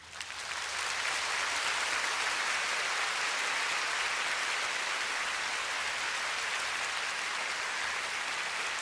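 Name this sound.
audience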